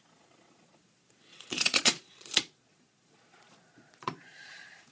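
Duct tape being handled and cut on a cutting mat: a few short crinkling scrapes, the loudest about two seconds in, another half a second later and a smaller one a little after four seconds.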